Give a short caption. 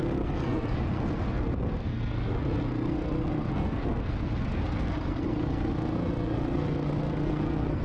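Dirt bike engine running steadily while riding, its pitch stepping up and down slightly with the throttle, over constant low rumbling noise.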